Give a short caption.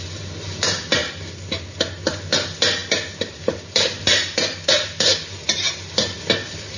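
Metal spatula tapping and scraping against a stainless steel wok as eggs are broken up and scrambled, over a steady sizzle of frying.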